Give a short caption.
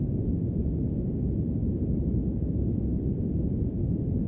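Steady deep rumble with no tune or voice in it, a soundtrack sound-design bed of low noise that holds at an even level throughout.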